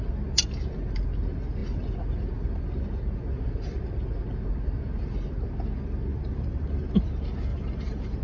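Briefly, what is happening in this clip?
Steady low rumble of a running car heard inside the closed cabin.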